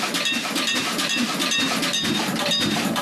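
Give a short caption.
Three-cylinder Callesen 427 CO marine engine running, a steady, even knocking rhythm with a metallic ring in each beat.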